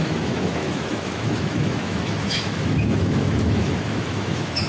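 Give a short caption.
Thunder rumbling over steady rain.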